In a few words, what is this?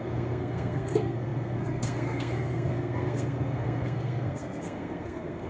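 background hum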